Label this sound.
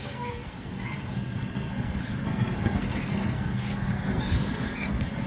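garbage truck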